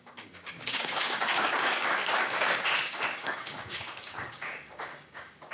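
A small audience applauding. The clapping starts about half a second in and thins out near the end.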